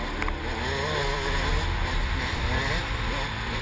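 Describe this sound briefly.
A KTM 200 XC-W two-stroke dirt bike engine at race pace, its revs rising and falling constantly as the rider works the throttle over rough dirt track.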